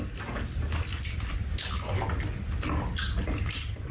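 Close-up eating sounds: wet slurping and chewing of soup and miso chicken rice, a quick string of short mouth noises.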